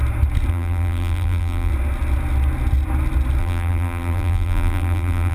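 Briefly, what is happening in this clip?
Citroën Saxo VTS's 1.6-litre 16-valve four-cylinder engine pulling hard, heard from inside the cabin over a heavy low road and cabin rumble; the engine pitch climbs in stretches and drops back several times as the car accelerates and changes gear.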